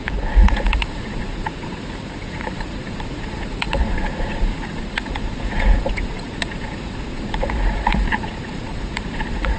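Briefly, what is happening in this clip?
Paddling an inflatable kayak on calm water.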